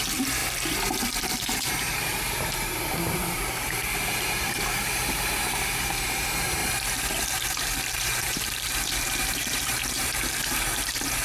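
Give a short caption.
Tap water running steadily into a small basin sink while hands are scrubbed under the stream.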